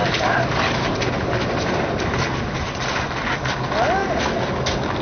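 Hooves of a Lusitano mare stepping and shuffling on gravel, a string of irregular knocks and crunches.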